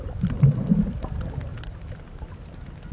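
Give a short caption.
Underwater sound picked up by a camera in shallow reef water.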